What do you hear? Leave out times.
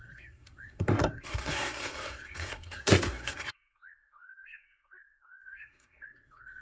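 Eastern whip-poor-will singing its 'whip-poor-will' call over and over, each phrase ending on a rising note.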